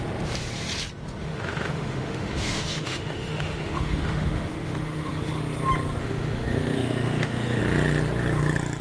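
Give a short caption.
Outdoor road noise heard while riding a bicycle: a steady rush of wind and distant traffic.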